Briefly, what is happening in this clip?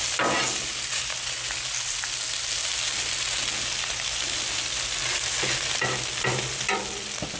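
Sliced potatoes, onions and eggs sizzling on a Blackstone flat-top steel griddle, with a metal spatula scraping and clacking on the griddle top as the potatoes and onions are stirred.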